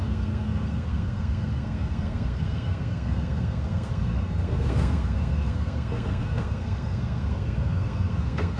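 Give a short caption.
Metra commuter train under way, heard from inside a passenger car: a steady low rumble of wheels on rail.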